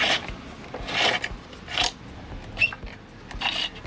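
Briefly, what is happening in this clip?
Cables scraping and rustling as they are pulled back through plastic conduit boxes, in short irregular bursts.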